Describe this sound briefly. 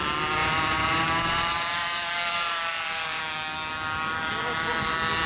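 Radio-controlled model airplane's small engine buzzing at high revs as the plane flies overhead.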